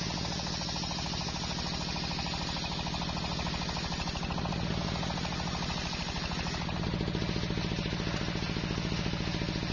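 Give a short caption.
Large belt-driven circular saw bench ripping teak logs into planks, its drive running steadily.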